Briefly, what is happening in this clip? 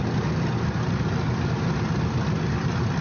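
Boeing B-29 Superfortress's Wright R-3350 eighteen-cylinder radial engines running steadily at idle.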